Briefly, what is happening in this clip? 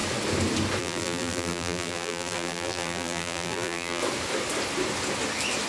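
Heavy rain falling steadily, a constant hiss with many scattered individual drop hits.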